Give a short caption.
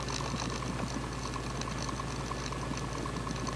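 Extra 300L's Lycoming six-cylinder engine idling during taxi, a steady low drone.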